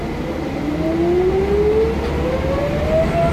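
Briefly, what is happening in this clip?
Scania L94UB single-deck bus's diesel engine and drivetrain, heard from inside the saloon as the bus pulls away and accelerates.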